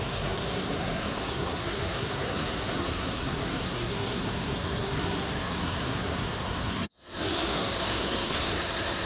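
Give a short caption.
Third-generation Toyota 4Runner's 3.4-litre four-cam 24-valve V6 running, a steady engine sound with hiss, idling and on the move in spliced clips.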